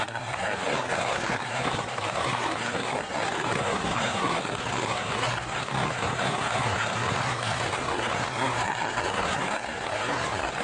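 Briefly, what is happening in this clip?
Heavy monsoon rain pouring down and splashing on a wet street and foliage, a steady dense hiss.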